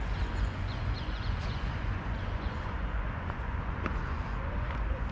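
Steady low wind rumble on the camera microphone, with a few faint bird chirps early on and scattered sharp clicks near the end.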